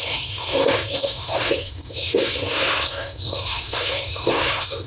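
A hand kneading raw rice and lentils coated in oil, spices and onions in a metal pot: the moist grains squish and rub against the pot in irregular strokes.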